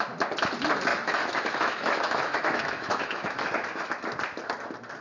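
Small audience applauding: many hands clapping together, starting all at once and thinning out over about five seconds.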